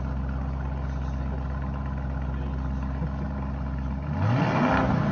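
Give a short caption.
Lamborghini Urus twin-turbo V8 idling steadily through its exhaust.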